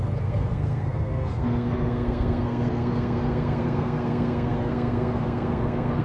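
Steady mechanical hum with a low rumble, joined about one and a half seconds in by a steady higher-pitched motor tone.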